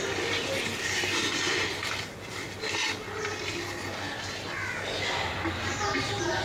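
Fingers rubbing oil over a ceramic plate: a faint rubbing, with a sharp clink of the plate about three seconds in.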